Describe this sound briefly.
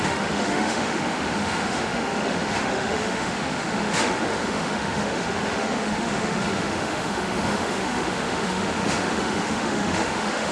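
Container freight train's loaded flat wagons rolling past on the adjacent track: a steady rumble and rattle of wheels on rail, with scattered sharp clicks throughout.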